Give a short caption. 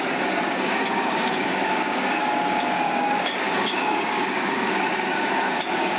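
Tractor engine running steadily under load while pulling a hydraulic reversible plough through hard, cloddy soil, with no change in speed.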